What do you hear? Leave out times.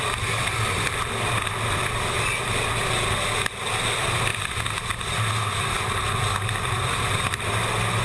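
Race car engine running hard at racing speed, heard on board: a loud, steady drone that never lets up.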